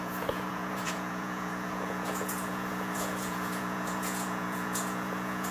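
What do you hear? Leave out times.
Steady low mechanical hum, like a fan or appliance motor running.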